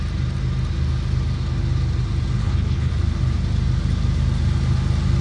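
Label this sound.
freight train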